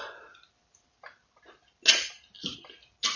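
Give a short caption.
Close-up eating sounds from a seafood boil eaten by hand.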